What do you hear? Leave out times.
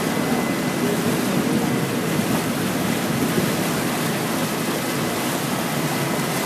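Steady rush of engine noise and water wash from a river tour boat under way.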